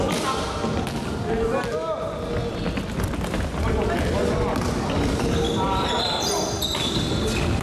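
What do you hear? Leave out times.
A basketball bouncing on a wooden gym floor during a game, with sneakers squeaking in short high-pitched chirps and players calling out. All of it echoes around a large gym hall.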